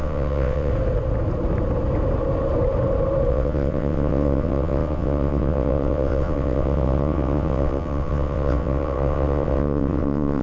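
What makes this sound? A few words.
wind noise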